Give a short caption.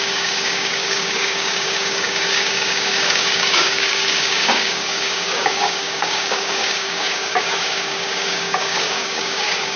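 Beef strips, later joined by chopped onion, sizzling in oil in a nonstick frying pan, with a spatula stirring and scraping against the pan in frequent clicks and knocks.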